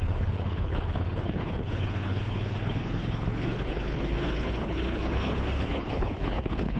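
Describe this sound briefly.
Motorcycle engine running under way, with dense road and wind noise.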